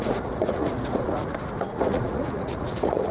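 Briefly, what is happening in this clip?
Soft tennis rubber ball struck by rackets in a doubles rally.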